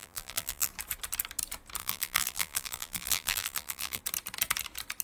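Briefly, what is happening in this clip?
Typing on a Meetion MK80 low-profile mechanical keyboard with clicky blue switches: a fast, dense run of sharp key clicks.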